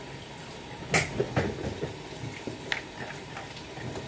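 Kitchen containers and utensils being handled: a few sharp knocks and clicks, the loudest about a second in, another soon after and one near three seconds.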